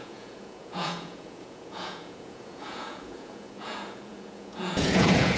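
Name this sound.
breathing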